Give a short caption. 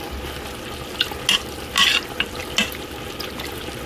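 A spoon stirring cooked collard greens and their liquid in a stainless steel Instant Pot inner pot.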